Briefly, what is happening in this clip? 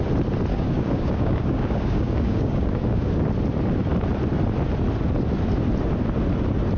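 Steady low rumble of a car driving: road and wind noise, with wind buffeting the camera's microphone.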